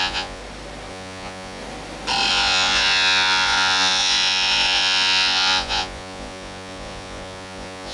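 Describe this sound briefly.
High-speed steel spindle gouge cutting a cove into a beefwood spindle on a running wood lathe.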